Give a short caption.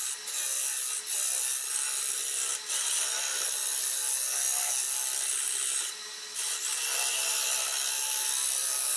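A Beaver hollowing tool's large round cutter scraping out the inside of a wood bowl spinning on a lathe: a loud, rough rush of cutting, broken by short gaps as the tool comes off the wood.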